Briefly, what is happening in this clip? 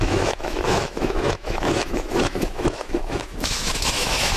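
Frozen, compacted shaved ice being bitten and chewed close to the microphone: a dense, continuous run of crisp crunches and crackles.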